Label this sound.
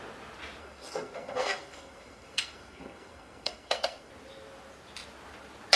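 tongs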